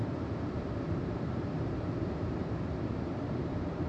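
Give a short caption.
Steady rush of flowing creek water, an even noise with no breaks or separate events.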